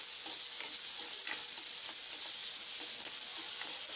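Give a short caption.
Diced carrots and capsicum sizzling steadily in hot oil in a nonstick wok while being stir-fried.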